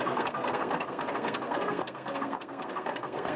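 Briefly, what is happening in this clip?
Steady mechanical clatter of old engines running, a busy rhythmic ticking, with people talking underneath.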